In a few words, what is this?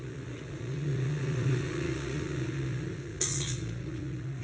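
dog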